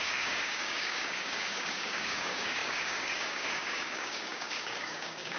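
Audience applauding loudly, the dense clapping slowly thinning toward the end into more separate claps.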